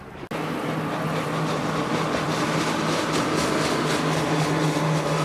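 Patrol boat's twin outboard motors running at high speed in a close pass, a steady engine drone over the hiss of water and spray off the hull. It cuts in suddenly about half a second in.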